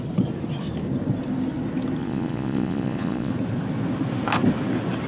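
Low, steady hum of a car driving slowly, heard from inside the cabin, with a few light clicks or knocks, the sharpest about four and a half seconds in.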